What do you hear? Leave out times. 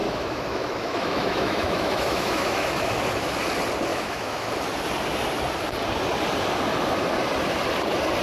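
Sea waves washing against a rocky shoreline in a steady rush that swells and eases, with wind noise on the microphone.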